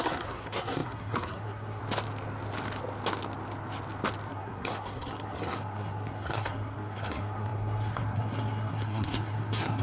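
Footsteps crunching on gravel and wooden wheel chocks being handled and set down: a string of irregular sharp crunches and knocks, about one every half second to second. Under them runs a steady low hum that grows a little louder toward the end.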